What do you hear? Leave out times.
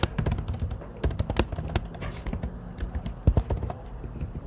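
Typing on a computer keyboard.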